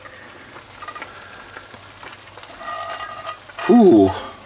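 Stew simmering and bubbling quietly in an open cast-iron Dutch oven, with a short, loud vocal exclamation about four seconds in.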